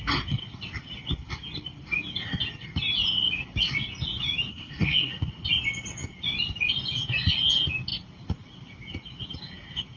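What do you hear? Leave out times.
Small garden birds chirping and twittering from a bird video played through a TV's speakers, faint.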